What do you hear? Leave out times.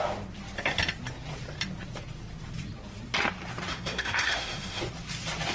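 A plate and spoon clinking as bagel halves are set on the plate and toppings are spooned on: a few separate sharp clinks.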